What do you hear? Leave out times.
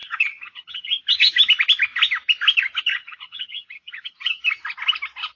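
A caged decoy stripe-throated bulbul sings over and over to lure a wild bulbul to the trap.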